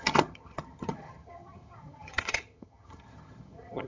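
Handling noise: a few sharp clicks and knocks as the camera is brought down onto a table, with a small cluster of them about two and a half seconds in.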